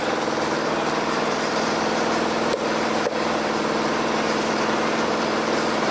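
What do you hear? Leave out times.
A small engine running steadily, a constant drone that does not change over a wash of background noise.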